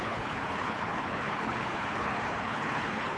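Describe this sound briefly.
Steady outdoor background wash like distant road traffic.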